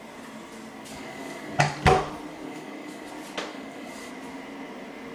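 Two sharp knocks in quick succession, then a lighter click, from a door being opened or shut, over a steady low room hum.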